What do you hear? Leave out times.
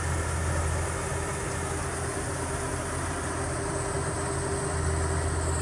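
Tracked rice combine harvester's diesel engine running steadily with a loud low hum.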